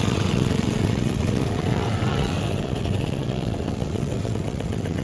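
Several old motorcycles running as they ride slowly past at close range, small step-through and minibike engines among them. From about three seconds in, the fast, even firing of one nearby small engine stands out.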